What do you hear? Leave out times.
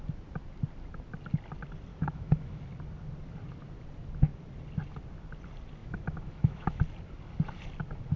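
Wading through shallow water: continual splashing and sloshing with irregular knocks.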